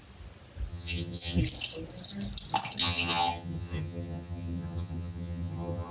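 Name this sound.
pouring liquid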